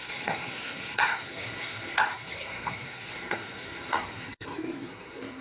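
Wooden spatula stirring chicken pieces around a metal frying pan, about six short scraping strokes, over a steady sizzle of the chicken frying on high heat. The strokes stop a little past four seconds in, leaving only the frying.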